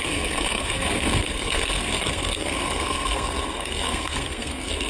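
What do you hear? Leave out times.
Mountain bike rolling over a dirt and gravel track, heard from a camera on the bike or rider. Wind on the microphone gives a steady low rumble, and a constant scatter of small clicks and rattles comes from the tyres on stones and the bike shaking.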